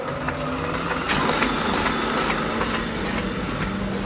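Electric water pump motor running just after being switched on. A steady hum with a whir that builds about a second in.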